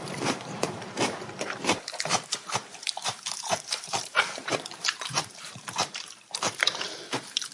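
People chewing roasted chicken and smacking their lips, biting meat off a piece held in the hands: a steady run of quick, irregular clicks and smacks.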